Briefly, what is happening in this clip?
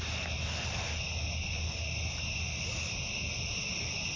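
Night chorus of crickets trilling steadily, several high pitches layered together, over a low steady rumble.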